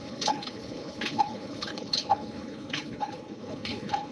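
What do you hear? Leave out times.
Ruston Hornsby diesel engine running steadily under load, driving a belt-driven tubewell pump.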